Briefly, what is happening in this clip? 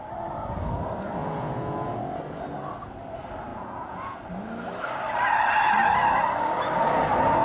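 BMW M3 cornering hard.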